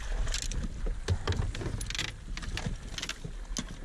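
Water splashing in short, irregular bursts as a netted musky thrashes beside the boat, over a steady low wind rumble on the microphone.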